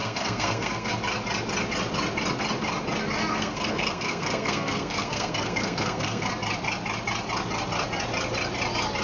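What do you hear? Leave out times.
Small ride-on locomotive's engine running steadily with a fast, even beat as it travels along its narrow track.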